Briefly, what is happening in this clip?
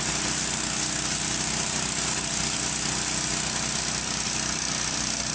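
Engine-driven pressure washer running steadily, with a constant hiss of its high-pressure water spray on the roof tiles.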